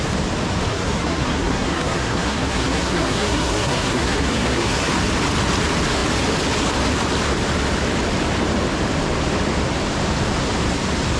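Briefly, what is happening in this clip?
Fast, swollen stream rushing as whitewater over rocks and the stone foundations of an old water mill, a steady loud rush of water.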